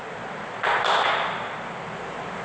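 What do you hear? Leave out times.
Four sharp knocks, unevenly spaced, each with a short room echo.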